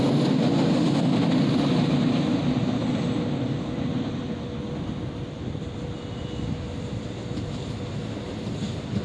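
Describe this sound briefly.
Train passing on the tracks.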